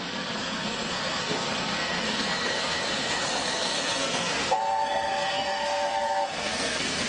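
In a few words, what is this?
steam train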